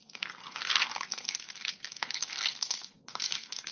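A spoon stirring ghee and ice cubes in a glass bowl: a rapid, irregular scraping and clicking of ice and spoon against the glass, with a short break about three seconds in. The ghee is setting into butter as it is churned with the ice.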